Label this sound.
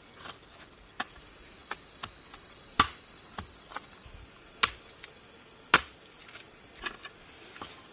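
insects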